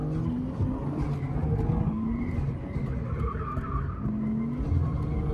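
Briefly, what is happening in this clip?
Drift car heard from inside the cabin, its engine revving hard with the pitch climbing and dropping again several times. Tyres squeal as the car slides.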